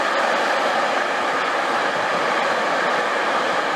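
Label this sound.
freight train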